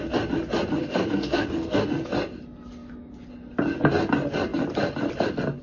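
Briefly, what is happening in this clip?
Stone hand roller (metlapil) grinding wet salsa verde ingredients on a volcanic-stone metate: rapid rasping back-and-forth strokes.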